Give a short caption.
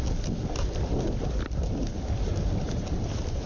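Wind buffeting the microphone of a camera riding along on a mountain bike, a loud, steady low rumble, with scattered short rattles and knocks from the bike over rough ground.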